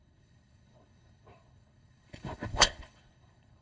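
A PING G430 Max 10K driver swung at full speed and hitting a golf ball off the tee: a brief rising whoosh of the downswing, then one sharp crack at impact, about three-quarters of the way in.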